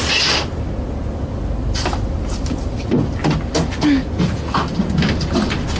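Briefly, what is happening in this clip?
Steady low airliner cabin hum.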